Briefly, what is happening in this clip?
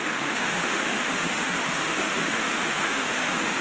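Fast-flowing mountain stream rushing and splashing over boulders in small cascades. A steady, even rush of white water.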